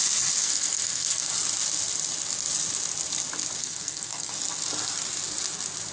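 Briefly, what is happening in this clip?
Semolina-coated fish fillets sizzling in shallow oil in a nonstick frying pan.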